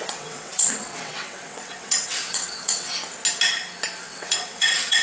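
A spoon and glass bowls clinking as grated carrot, dates and cashews are knocked out of one glass bowl into cake batter in another. The sharp, ringing clinks come two or three a second from about two seconds in, after a single one about a second in.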